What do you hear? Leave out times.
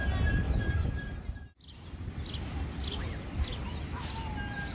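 Wind rumbling on the microphone with small birds chirping and a thin steady whistle now and then.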